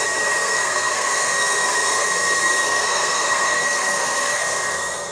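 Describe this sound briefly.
Electric stand mixer running, beating butter, sugar and eggs for muffin batter.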